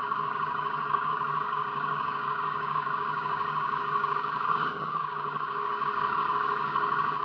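Steady, unchanging drone of a running vehicle, with a constant low hum and a stronger steady tone higher up; no rise or fall as of anything passing by.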